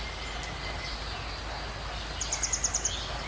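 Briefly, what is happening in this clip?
Water cascading over rocks in a small waterfall, a steady rushing, with songbirds singing over it.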